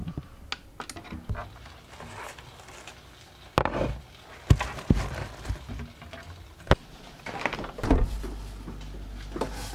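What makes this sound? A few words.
coffee grinder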